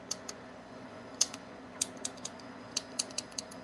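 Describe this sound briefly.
Small tactile push buttons on an OnStep hand controller clicking as they are pressed: a few separate clicks.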